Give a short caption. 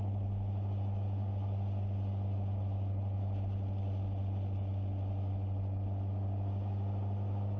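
Motorcycle engine running at a steady cruising speed: a constant, even drone that holds its pitch throughout.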